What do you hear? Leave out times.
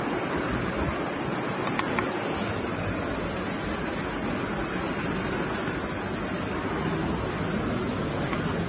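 Distant diesel freight train running, a low rumble under wind noise.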